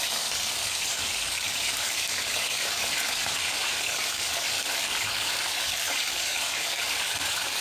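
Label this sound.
frying fish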